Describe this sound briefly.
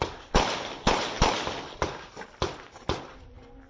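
Handgun shots fired in a timed practical-shooting stage: about fifteen shots, mostly in quick pairs and short strings, with pauses while the shooter moves between positions. Each shot has a short echo tail.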